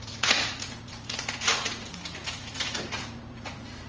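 The wrapper of a baseball card pack being torn and crinkled open and the cards pulled out: a run of irregular crackles and rustles, loudest about half a second in.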